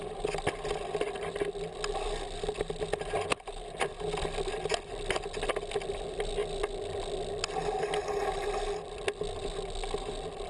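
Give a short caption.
Mountain bike riding down a dirt trail, heard from a handlebar-mounted GoPro: a steady rumble of wind and tyres on the ground, with frequent knocks and rattles as the bike bumps over the trail.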